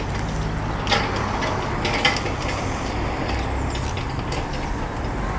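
Wind buffeting the microphone, a steady low rumble, with a few faint sharp clicks, the clearest about one and two seconds in.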